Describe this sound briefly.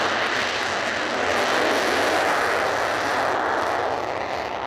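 Jet engines of two F-35A Lightning II fighters, each a single Pratt & Whitney F135 turbofan, running on the runway before takeoff.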